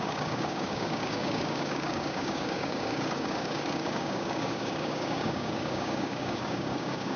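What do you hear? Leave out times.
Quad bike (ATV) engine running steadily as it is ridden over a dirt trail, heard from on board.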